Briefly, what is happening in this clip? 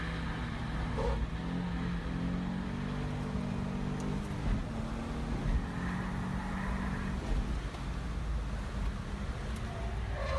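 Nissan 350Z drift car heard from inside the cabin, its engine note rising and falling as the driver works the throttle and gears, with tyres squealing in short bursts during slides several times along the way.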